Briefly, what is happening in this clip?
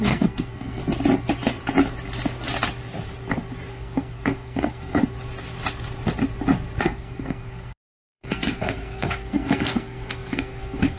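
French bulldog gnawing and biting at the cap and neck of a clear plastic PET water bottle, the plastic crackling and clicking in irregular snaps.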